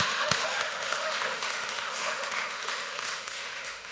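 A lecture-hall audience laughing and clapping, loudest at the start and dying away.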